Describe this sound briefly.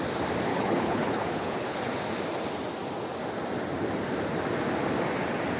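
Ocean surf breaking and washing up a sandy beach.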